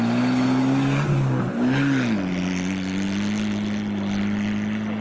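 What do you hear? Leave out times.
Rally car at full throttle on a snowy gravel stage, passing close and pulling away.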